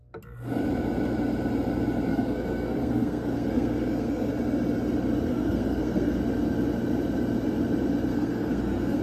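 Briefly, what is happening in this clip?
A newly rebuilt Beckett AFII oil burner.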